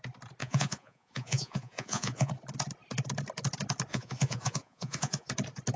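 Typing on a computer keyboard: a quick run of keystrokes, with short pauses about a second in and again near the end.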